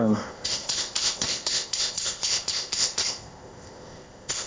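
Quick light hammer taps on steel, about four or five a second, driving a knurled steel tommy bar into a lathe chuck key against the grip of its knurling. The tapping stops for about a second near the end, then starts again.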